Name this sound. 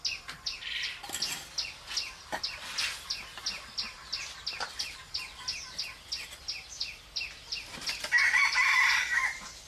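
rooster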